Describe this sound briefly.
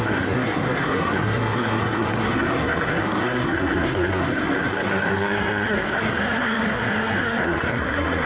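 Haynes Roadster kit car's 1.8-litre engine heard onboard at track speed.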